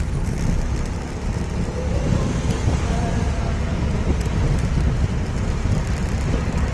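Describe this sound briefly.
A motorcycle running while being ridden, with wind rushing over the microphone as a steady low rumble.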